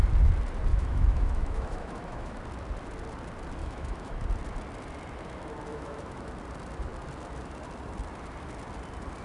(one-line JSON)
{"title": "Nossa Senhora do Pópulo, Portugal - Átrio EP2, ESAD.CR", "date": "2014-03-03 18:40:00", "description": "An out door place form ESAD.CR, neer of forest. Mostly used by students and teachers", "latitude": "39.39", "longitude": "-9.14", "timezone": "Europe/Lisbon"}